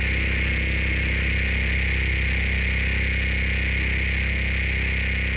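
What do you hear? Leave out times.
Dark ambient sound-design drone built from location recordings.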